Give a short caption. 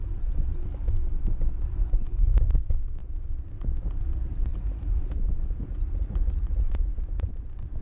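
Wind buffeting the microphone of a camera mounted on a moving bicycle, a steady low rumble, with scattered clicks and knocks from the bike and carrier basket rattling over bumps.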